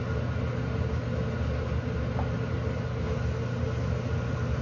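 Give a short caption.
Wooden spatula stirring thick rice porridge in a frying pan.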